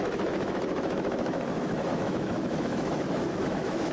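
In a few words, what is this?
helicopter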